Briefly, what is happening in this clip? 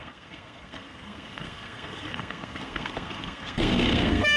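Steady running and road noise of a moving bus heard from inside, slowly growing louder.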